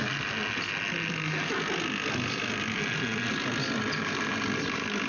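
Background chatter of people in a hall, over a steady high hum.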